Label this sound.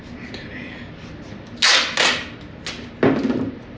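masking tape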